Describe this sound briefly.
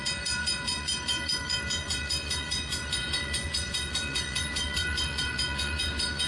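Mechanical level-crossing bell ringing with steady, evenly spaced strikes.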